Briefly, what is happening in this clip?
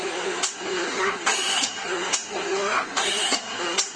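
Tool turret of a 2010 Mazak Quick Turn Nexus 200-II CNC lathe indexing from station to station.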